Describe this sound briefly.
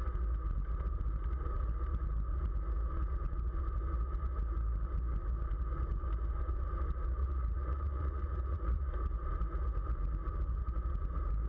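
Wind buffeting the microphone of a camera mounted on a road bike while riding, a loud steady rumble with road and tyre noise beneath.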